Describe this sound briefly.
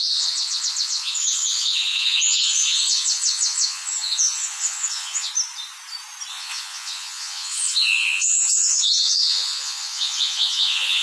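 Songbirds singing.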